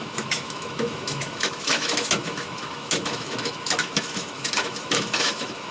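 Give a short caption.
Carpentry work on wooden roof trusses: a run of irregular knocks, taps and clicks, some in quick clusters.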